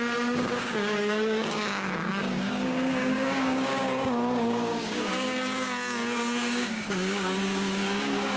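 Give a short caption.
Rallycross cars, among them a Renault Clio and a Peugeot 206, racing through corners one after another. Their engines rev hard, the pitch climbing and dropping again and again with throttle lifts and gear changes.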